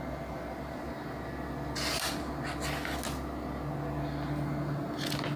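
A low steady hum with one sharp click about two seconds in and a few lighter clicks after it and near the end.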